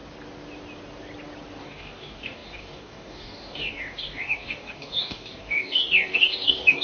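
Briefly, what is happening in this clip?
Chickadee calling.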